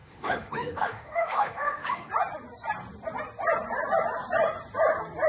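Dog barking over and over in a steady rhythm, about two barks a second.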